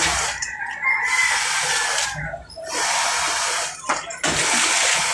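A rooster crowing, three long harsh calls of about one to two seconds each in a row.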